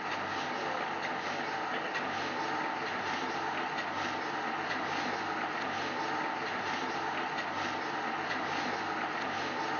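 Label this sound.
printing press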